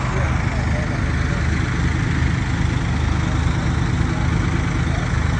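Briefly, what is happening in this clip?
An engine idling steadily, a low even rumble throughout.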